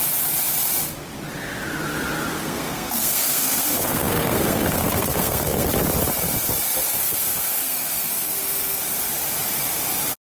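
Steady rushing water and spray, with a louder gush of water for about two seconds near the middle. The sound cuts off abruptly about a second before the end.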